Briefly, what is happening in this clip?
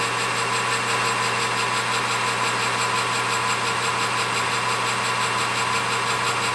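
Metal lathe running at a steady speed, its chuck spinning a small steel pin. It makes an even hum with a high whine.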